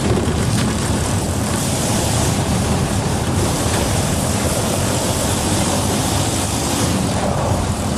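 Vehicle driving fast on a gravel road: a steady engine drone with rumbling tyre and wind noise.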